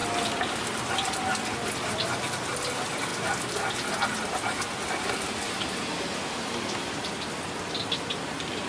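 Stone pestle grinding wet peanut-and-petis sauce round a large stone mortar: a steady gritty scraping with scattered small clicks.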